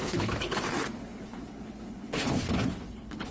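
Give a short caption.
Food being taken out of a refrigerator: plastic produce packaging handled and rustled in three short bursts, over a low steady hum.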